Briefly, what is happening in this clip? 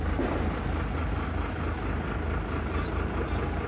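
Heavy diesel lorry engine running under load as the tractor unit pulls a fairground ride trailer slowly through mud, a steady low drone with a few brief knocks.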